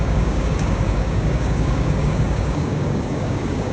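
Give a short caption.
Steady running noise of puffed snack-ring production machinery: a mesh-belt conveyor carrying the rings and dropping them onto a steel tray, with a low hum underneath.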